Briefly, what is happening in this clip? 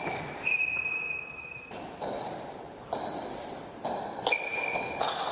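Table tennis rally.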